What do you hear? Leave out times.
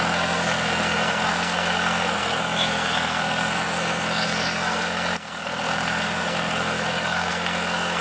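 The small electric motor of a homemade model tractor runs steadily with a hum while it pulls a spike cultivator through sand.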